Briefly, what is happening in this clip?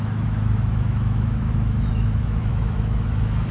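Steady low hum of an engine running, with no sudden sounds standing out.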